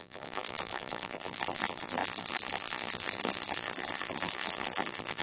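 A ratchet clicking rapidly and evenly, about a dozen clicks a second, as the nut on the Corvair's rear strut rod eccentric adjusting bolt is run down once the adjustment is set. The wrench on the bolt head holds it from turning.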